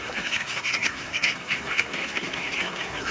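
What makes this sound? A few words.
duck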